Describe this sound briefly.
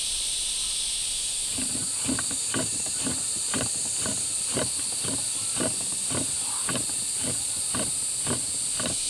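Steady high-pitched drone of insects.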